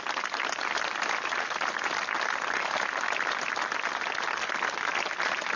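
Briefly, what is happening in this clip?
Audience applauding.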